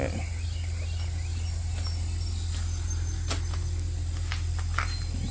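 Outdoor background: a steady low rumble with faint insects chirping over it and a few soft taps.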